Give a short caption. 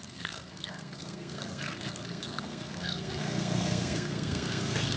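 Pugs panting in short, rapid breaths, over the light rattle of a pet stroller rolling on pavement.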